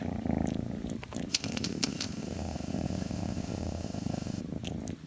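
Kitten purring steadily, close to the microphone, the purr dipping briefly between breaths, with a few small clicks about a second and a half to two seconds in.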